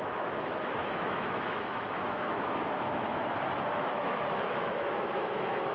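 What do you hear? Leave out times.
Boeing 747-8's four GEnx-2B turbofan engines on final approach.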